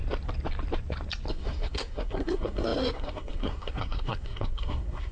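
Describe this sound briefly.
Close-miked chewing and crunching of green chili peppers dressed in chili oil.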